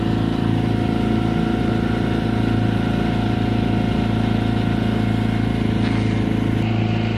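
Small boat's outboard motor running at a steady speed, an even engine drone.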